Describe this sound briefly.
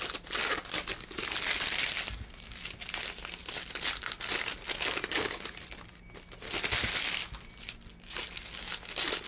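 Plastic wrappers of basketball trading card packs being torn open and crumpled, in repeated spells of crinkling with short pauses between.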